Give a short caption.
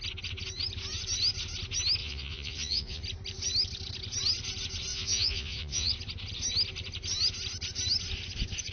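Bird-lure (pikat) recording of many kinds of small songbirds calling at once: a dense, unbroken chatter of short high chirps and quick rising notes, meant to draw small birds in. A steady low hum lies under it.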